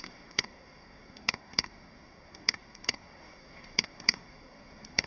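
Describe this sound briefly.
Computer mouse buttons clicking.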